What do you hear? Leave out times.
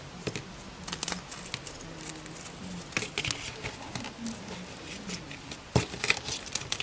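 Small clicks and light metallic clinks from a little dog collar's metal buckle and ring being turned over in the fingers, scattered throughout.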